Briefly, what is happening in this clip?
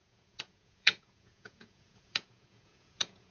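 Close-up chewing of crunchy food in the mouth: about eight sharp, crisp crunches, irregularly spaced.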